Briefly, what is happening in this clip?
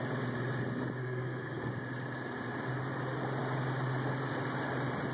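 Fishing boat's engine running steadily under way: a constant low hum with a rushing hiss over it.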